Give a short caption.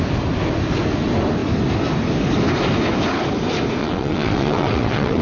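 Boeing 777's twin jet engines at takeoff thrust.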